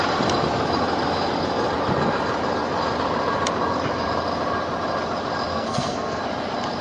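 Steady rumbling outdoor noise with a couple of faint clicks.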